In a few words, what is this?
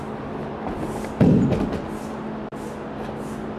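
body fall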